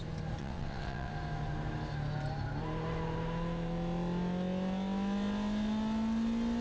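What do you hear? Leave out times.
A Citroën Cup race car's four-cylinder engine heard from inside the cabin, running hard at high revs on track.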